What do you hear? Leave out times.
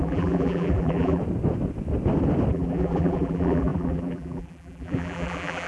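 Wind buffeting a camcorder microphone outdoors, a gusty rumbling.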